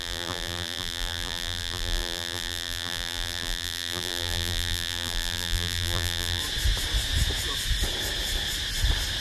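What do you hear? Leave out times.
Steady, high-pitched chorus of insects, unbroken throughout, with scattered light footsteps on a concrete path.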